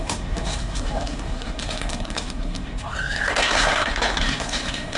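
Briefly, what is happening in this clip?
Rustling of a clear plastic parts bag and light clicks of small plastic toy pieces being handled.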